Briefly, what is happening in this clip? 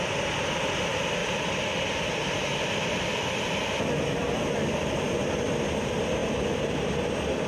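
Jet airliner's engines running steadily as it taxis in, a constant noise with a hiss over a lower hum.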